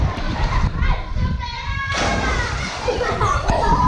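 Children's voices calling and playing in a swimming pool, over a steady low rumble of water moving against a camera held at the water's surface.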